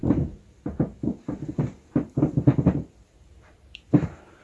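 Soft irregular thumps and knocks, several a second for a couple of seconds, then two louder ones near the end: handling and movement noise.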